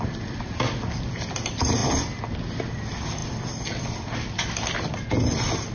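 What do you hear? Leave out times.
Hand in a plastic glove kneading bun dough in a stainless steel bowl: irregular knocks of the dough and hand against the metal bowl.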